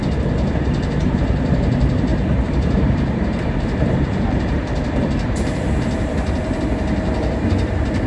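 Passenger train in motion, heard from inside the carriage: a steady low rumble of the wheels running on the track.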